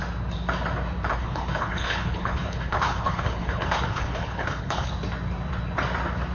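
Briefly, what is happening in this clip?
Table tennis balls in play against a ball-throwing robot: a quick, steady run of sharp clicks as the celluloid-type balls are fed, bounce on the table and are struck by the rubber paddle, over a steady low hum.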